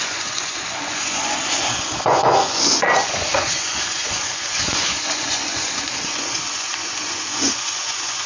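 Chopped onion frying with a steady sizzle as crushed garlic and cumin go into the pan, with a few sharp knocks a little over two seconds in, then a spatula stirring.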